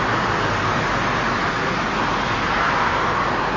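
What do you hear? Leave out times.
Distant CSX diesel freight locomotives running, a low engine hum that shifts in pitch a few times, over a steady wash of noise.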